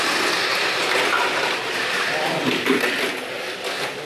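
A Mini 4WD Avante car running on its track: a steady, hissing whir.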